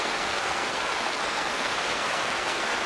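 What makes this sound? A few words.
rain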